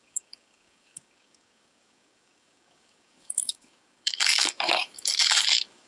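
Costume jewelry rummaged by hand: metal chains and rhinestone pieces rattling and clinking, with a few faint chain clicks at first, then two loud rattling bursts starting about halfway through.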